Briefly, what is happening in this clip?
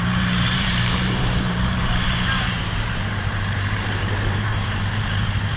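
Farm tractor's diesel engine running steadily under load as it hauls a loaded trailer across a field, with a low, even engine note.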